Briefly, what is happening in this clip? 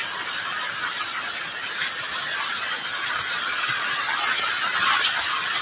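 Steady rain falling, a continuous even hiss with scattered small drip ticks.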